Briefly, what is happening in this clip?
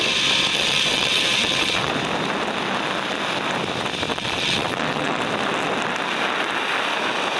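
Steady rush of wind on the microphone together with the running hiss of a zipline trolley on its steel cable at speed.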